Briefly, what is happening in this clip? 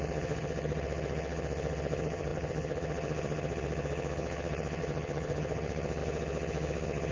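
Motorboat engine running steadily with a rapid knocking beat, broken by three brief dropouts.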